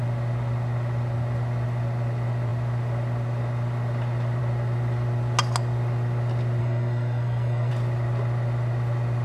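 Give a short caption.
Steady electric machine hum from shop machinery.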